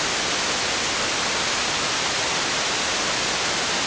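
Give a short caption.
Steady, even hiss from the model rocket's onboard camera microphone, the camera lying in darkness stuck in the ground after the crash, so nothing but its own noise is picked up.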